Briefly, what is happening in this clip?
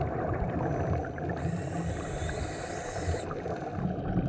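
Scuba divers breathing through regulators underwater.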